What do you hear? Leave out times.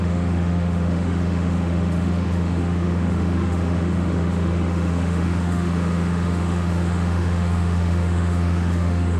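Tigercat 718E wheeled feller buncher's diesel engine running steadily with a low drone, while its tyres churn through deep flood water with continuous splashing.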